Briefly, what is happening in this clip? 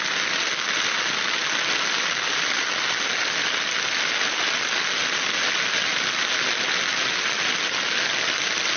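Heavy rain pouring down with floodwater running over the ground: a steady, even hiss throughout.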